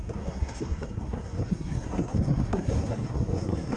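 Wind buffeting the microphone over water sloshing around a kayak, with scattered small knocks and clicks. The rumble swells about halfway through.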